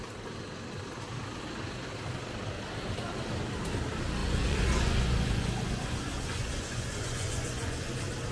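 Street traffic: engines running steadily, with a vehicle passing close and growing loudest about halfway through before easing back to a steady engine hum.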